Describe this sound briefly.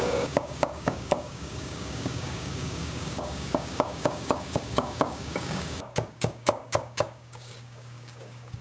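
Cleaver chopping peeled potatoes and onions on a plastic cutting board in quick, regular strokes.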